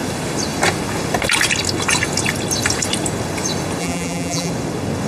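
Wine poured from a bottle into a small cup: faint dripping and splashing of liquid, with a few light clicks about one to two seconds in.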